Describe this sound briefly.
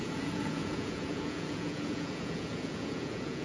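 O gauge tinplate electric toy train running on the three-rail layout track, a steady rumble of wheels and motor.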